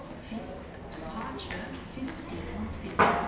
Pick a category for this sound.
Soundscapes > Urban